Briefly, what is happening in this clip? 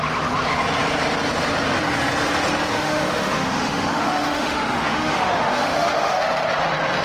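Ford Crown Victoria race cars' V8 engines running on a dirt oval, engine pitch rising and falling again and again as the cars pass.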